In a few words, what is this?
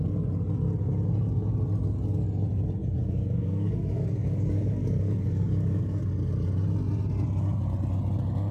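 car engine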